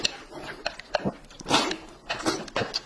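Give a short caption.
Noodles slurped and food chewed close to the microphone: a quick, irregular run of short smacks and clicks.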